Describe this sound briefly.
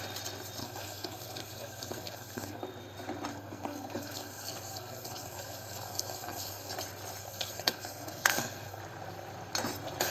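Sugar and water boiling in a stainless steel saucepan into a thin syrup.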